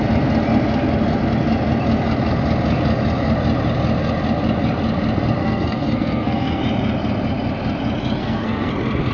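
Diesel switching locomotive's engine running steadily as it moves a train of grain hopper cars at low speed. A higher whine rises in pitch about two thirds of the way through.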